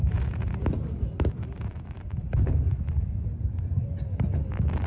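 Aerial fireworks shells bursting overhead: several sharp bangs, the loudest about two and a half seconds in, with a low rumble running between them.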